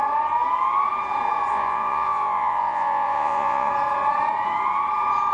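Several civil defence sirens sounding together, each giving a steady wailing tone that rises and falls over a few seconds, out of step with one another. This is the Swiss 'general alarm' signal, sounded here as a nationwide siren test.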